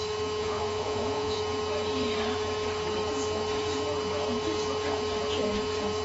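Steady electrical hum with a constant high tone running through it, and faint movement noise.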